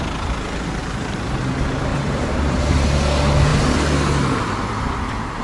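A car passing on the adjacent road: engine hum and tyre noise swell to a peak about halfway through, then fade.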